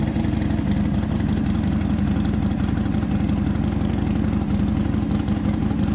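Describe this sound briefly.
Harley-Davidson Iron 883 Sportster's fuel-injected air-cooled Evolution V-twin idling steadily just after being started. It is run after an oil change so the oil pump draws fresh oil from the tank through the engine.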